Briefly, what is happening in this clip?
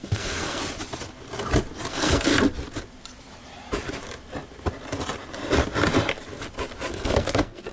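A folding knife slicing through the packing tape of a cardboard shipping box, with cardboard scraping and rustling and clicks as the box is gripped and turned.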